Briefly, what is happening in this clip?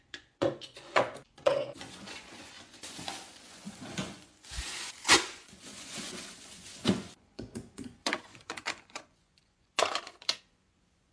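Skincare bottles and a cotton pad handled at a vanity.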